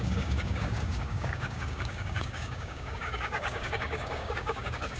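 Rottweiler panting, a quick run of short breaths.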